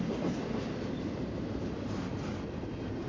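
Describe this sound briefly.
Double-stack container freight cars rolling past close by.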